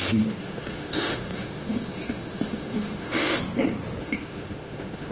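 A man eating a mouthful of hot dog topped with french fries, with four short, noisy breaths through the nose while he chews.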